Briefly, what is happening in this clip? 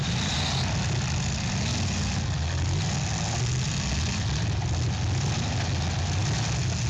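Demolition derby cars' engines running and revving loudly in a steady, dense din.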